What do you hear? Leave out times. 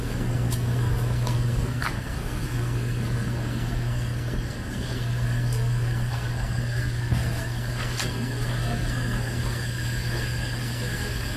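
Street ambience carried by a steady low hum of motor-vehicle engines, with a few faint ticks.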